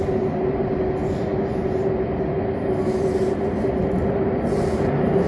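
A steady hum over an even rumble, with one constant tone that holds without change.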